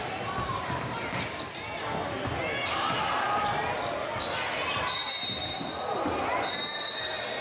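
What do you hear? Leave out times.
Gym crowd talking and calling out over a basketball game, with the ball bouncing on the hardwood floor, echoing in the large hall.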